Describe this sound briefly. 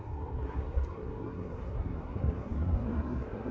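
Seibu 2000 series electric train accelerating, heard from inside the car.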